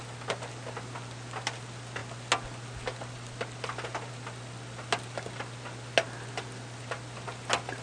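Scattered sharp clicks and ticks at irregular intervals over a steady low electrical hum.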